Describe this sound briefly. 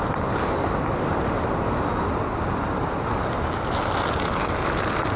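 Steady rush of a rocky hill stream flowing, with a few faint ticks.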